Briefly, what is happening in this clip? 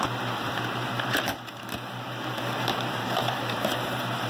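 Sharp plastic clicks and snaps from a VHS clamshell case being opened and the cassette handled, about nine in all.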